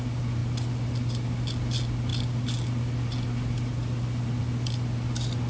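Light, scattered clicks of metal tweezers picking up and setting small rhinestone crystals, over a steady low hum.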